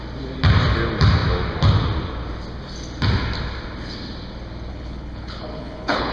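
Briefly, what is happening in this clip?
A basketball is bounced a few times on a hardwood gym floor by a free-throw shooter.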